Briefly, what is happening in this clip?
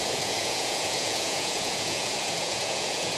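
OO gauge model trains running on the track: a steady rolling rush of wheels on the rails.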